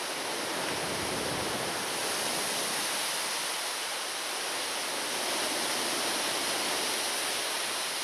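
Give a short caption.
Wind roaring steadily: an even rushing noise with no break.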